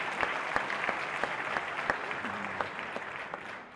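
An audience applauding, the clapping thinning out and dying away near the end.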